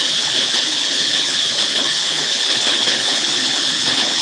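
Steady high-pitched drone of insects, unbroken and even in level.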